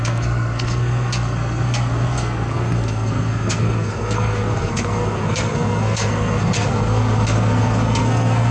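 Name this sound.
vehicle engine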